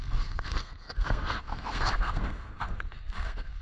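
Wind buffeting an action camera's microphone, with irregular rubbing and knocking as a large trevally and gear are handled in a small outrigger canoe.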